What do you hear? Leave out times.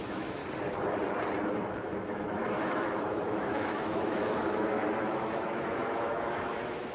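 Formation of jet aircraft passing overhead at an air show.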